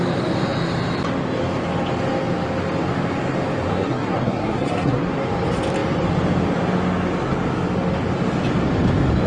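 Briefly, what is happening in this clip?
Caterpillar 329E hydraulic excavator's diesel engine running steadily under load while it digs and swings.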